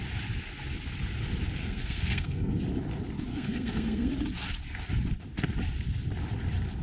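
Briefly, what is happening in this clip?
Wind rushing over a moving camera's microphone during a fast snowboard run, with the hiss of snowboard edges scraping and carving through snow. The hiss swells and fades with each turn.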